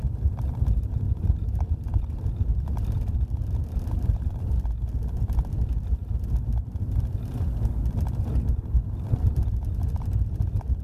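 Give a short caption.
Car driving along a road: a steady low rumble of road and wind noise, with frequent small knocks and rattles.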